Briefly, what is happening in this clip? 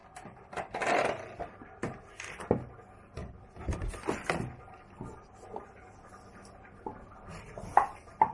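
Clear plastic packaging around a stack of empty paper cups crinkling and rustling as it is handled and pulled open by hand, with scattered clicks.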